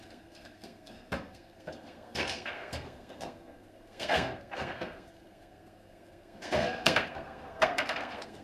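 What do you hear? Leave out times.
Table football game in play: irregular sharp knocks and clacks of the ball striking the players and table walls and of the rods being worked.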